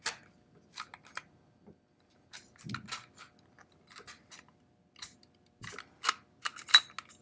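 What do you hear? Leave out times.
Scattered small metallic clicks and scrapes from the White-Merrill .45 pistol's slide and barrel as they are worked forward off the frame during disassembly.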